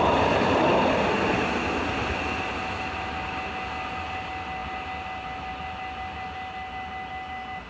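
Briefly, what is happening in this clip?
U-OV light-rail tram running past close by on ballasted track, its wheels rumbling on the rails.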